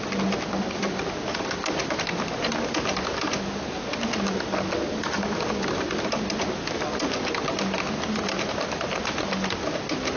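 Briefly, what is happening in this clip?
Typing on a computer keyboard: faint, irregular keystrokes coming in uneven runs.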